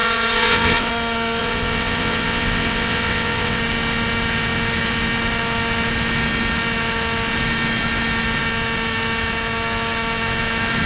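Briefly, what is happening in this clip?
Electric motor and propeller of an AXN Floater RC foam plane running steadily at high throttle, a constant high whine with many overtones, with air rushing past the onboard keychain camera's microphone.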